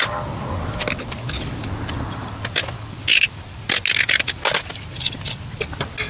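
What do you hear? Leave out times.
Steel setup block, clamp and tools being handled and set down on a metal welding table.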